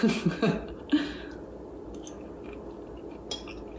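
A person quietly chewing a mouthful of soft spaghetti squash casserole, with a faint click about three and a half seconds in.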